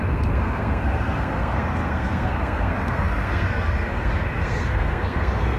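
Distant jet airliner on approach to land: a steady low rumble with no distinct events.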